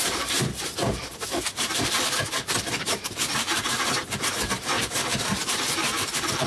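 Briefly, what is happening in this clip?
Bark being scraped off pine logs with a long-handled hand scraper: repeated rough scraping strokes of the steel blade on wood.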